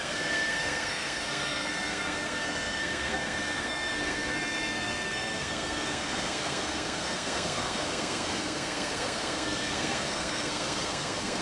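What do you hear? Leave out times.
Multi-spindle CNC router carving a wooden door panel.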